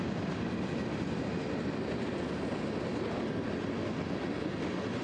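Covered cement hopper cars of a freight train rolling past: a steady rumble of steel wheels on the rails.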